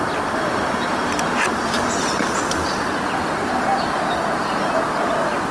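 Steady outdoor background noise with faint bird chirps, broken by two sharp clicks about one and a half seconds in and again less than a second later.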